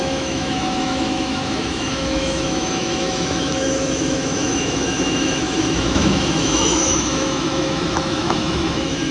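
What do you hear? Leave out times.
Steady hum of a powered-up SNK SUT-60 CNC lathe running, with a low, even drone of several steady tones.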